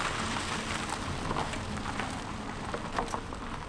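Car tyres crunching over loose gravel as a Toyota Prius drives across a gravel lot: a steady gritty rustle dotted with many small crackles and pops.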